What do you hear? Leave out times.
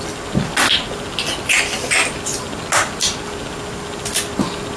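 Close-up eating sounds of a person sucking and chewing boiled Dungeness crab meat from the shell.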